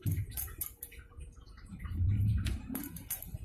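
Light, irregular clicks and knocks of a wooden rolling pin working on a marble rolling board as a circle of dough is rolled out.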